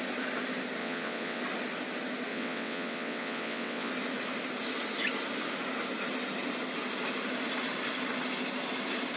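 A steady mechanical hum of background noise with a constant low tone, unchanging throughout. There is a brief faint high sound about five seconds in.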